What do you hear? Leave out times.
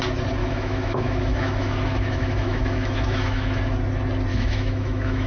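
Sauce simmering in a non-stick wok while a silicone spatula stirs it.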